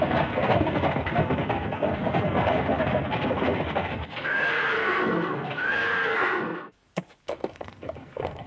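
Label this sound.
horse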